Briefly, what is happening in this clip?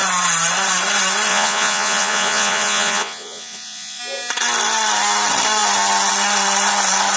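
Handheld mini rotary grinder running with a steady high whine.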